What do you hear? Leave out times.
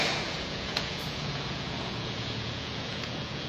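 Handling noise over a steady low hum.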